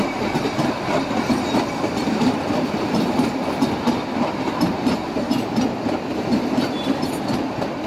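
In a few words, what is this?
train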